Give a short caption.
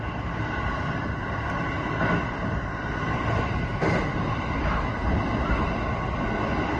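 Electric train running along the line.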